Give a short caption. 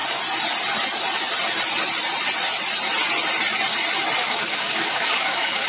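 Sawmill band saw running and ripping keruing timber: a steady, loud machine noise with a hissing cut.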